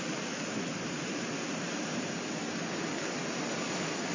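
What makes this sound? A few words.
waterfall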